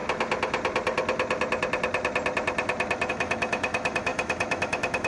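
Hydraulic breaker on a Caterpillar 320D excavator hammering into hard, rocky ground: a rapid, even run of blows, several a second, with no break.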